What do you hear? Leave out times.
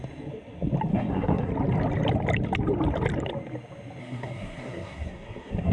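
Scuba diver breathing underwater through a regulator: about seven breaths, each a loud, bubbling rush of exhaled air, with quieter inhalations between.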